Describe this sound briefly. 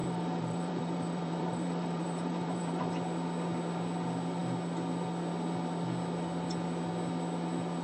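Hot-air rework station blowing, a steady rush of air with a constant motor hum, while old underfill is heated off the WLAN chip pads. A few faint ticks come through, about four in all.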